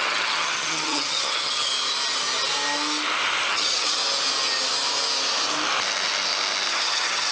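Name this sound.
angle grinder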